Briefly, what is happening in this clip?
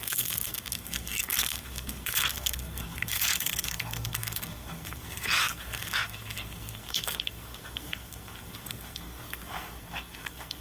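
A cat biting and chewing a whole capelin held in a hand.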